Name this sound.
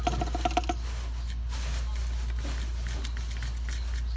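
circuit board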